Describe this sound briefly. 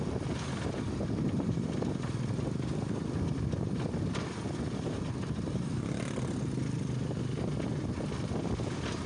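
Motorcycle with a sidecar running along a road.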